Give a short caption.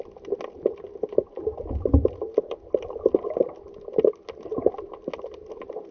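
Muffled underwater sound heard through a camera's waterproof housing: a steady watery rush and bubbling, with scattered sharp clicks and crackles throughout.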